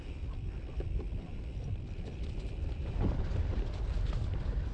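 An off-road bicycle rolling fast down a dirt forest trail: wind buffeting the microphone, tyres on dirt and leaf litter, and short clicks and rattles from the bike over bumps. A steady high hiss stops about three seconds in.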